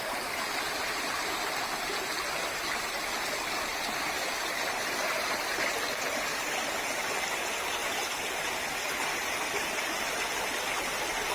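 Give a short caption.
Shallow stream running over stones: a steady, even rush of water.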